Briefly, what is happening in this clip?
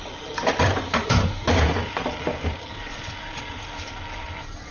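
Metal pressure cooker handled on a gas stove: a few light knocks.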